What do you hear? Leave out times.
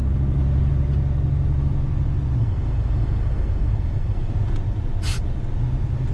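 Western Star truck's diesel engine running under way, heard inside the cab as a steady low drone whose pitch steps up and down several times as the engine speed changes. A few sharp clicks sound over it.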